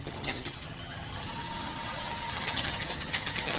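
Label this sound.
garbage truck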